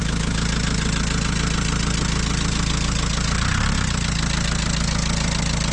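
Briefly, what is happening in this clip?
Ford Transit 2.5 diesel engine catching and running, blipped a few times.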